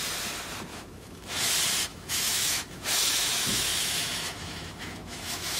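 Paper towel rubbing penetrating oil into the end and edge of a wooden cutting board: a scratchy rubbing in about six strokes, each half a second to a second long, with short pauses between them.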